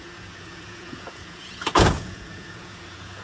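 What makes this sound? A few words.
pickup truck engine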